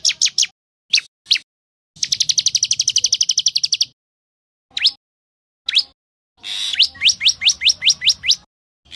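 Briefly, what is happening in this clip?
Common tailorbird calling.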